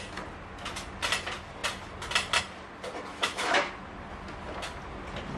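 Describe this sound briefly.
Gloved hand scrubbing and wiping inside the plastic body of a split air-conditioner's indoor unit, giving irregular rubbing scrapes and light knocks over a low steady hum.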